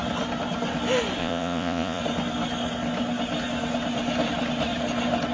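Electric stand mixer running at a steady speed with a constant motor hum, its beater turning through banana bread batter as flour and baking powder are mixed in.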